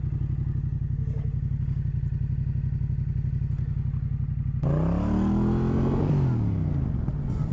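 Yamaha MT-07's parallel-twin engine idling with a steady low beat, then about five seconds in the throttle opens and the bike pulls away, its pitch climbing and then falling back. Wind noise rushes over the helmet microphone once it is moving.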